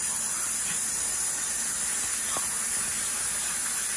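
Food frying in oil in a cooking pot: a steady sizzling hiss.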